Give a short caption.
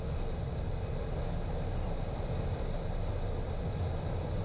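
A car driving at steady speed, heard from inside the cabin.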